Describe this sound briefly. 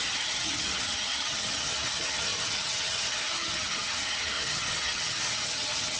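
Angle grinder with a thin cutting disc slicing through the old steel baseplate beside spot welds: a steady whine under a hissing cutting noise.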